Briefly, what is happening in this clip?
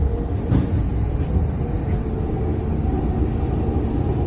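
Electric metro train running on surface track, heard from inside the car: a steady low rumble of wheels on the rails with a faint whine that slowly glides up and down.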